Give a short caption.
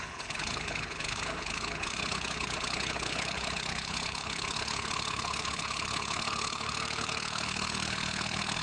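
12-valve Cummins 5.9 L inline-six diesel cold-started.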